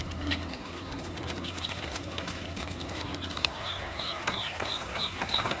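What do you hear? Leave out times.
A flock of Muscovy ducklings peeping.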